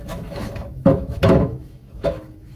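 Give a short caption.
Knocks and scraping of a replacement boiler fan unit being handled and pushed into place in its housing.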